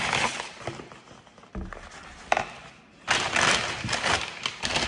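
Paper takeout bag rustling and crinkling as food is taken out of it, in two loud spells with a couple of light knocks between.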